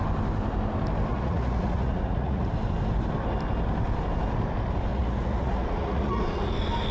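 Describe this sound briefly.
Kawasaki Z400 parallel-twin engine heard from the rider's seat.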